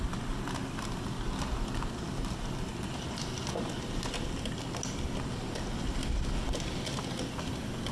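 OO gauge model train (Hornby Merchant Navy locomotive hauling coaches) rolling along the track, its wheels making irregular light clicks over the rail joints above a faint low rumble, with one sharper click about four and a half seconds in.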